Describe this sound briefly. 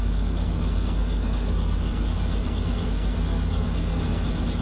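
Helicopter engine and rotor running steadily, with a fast, even beat from the rotor blades over a low drone.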